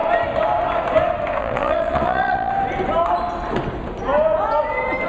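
Live basketball game in a gym: a basketball bouncing on the hardwood floor among overlapping voices of players and spectators, echoing in the hall.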